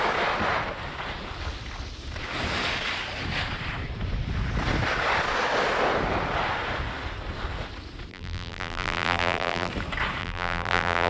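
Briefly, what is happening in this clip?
Wind rushing over a GoPro's microphone during a downhill ski run.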